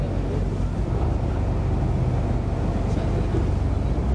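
Tour boat's engine running with a steady low drone, with some wind on the microphone.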